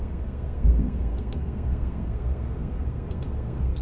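Computer mouse clicking: two pairs of quick, faint clicks about two seconds apart, over a low room hum.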